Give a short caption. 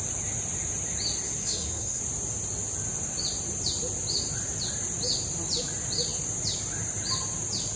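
Tropical rainforest ambience: a steady high-pitched insect drone, with a bird giving runs of short, quick, high notes that fall in pitch, and a lower call repeated at even intervals.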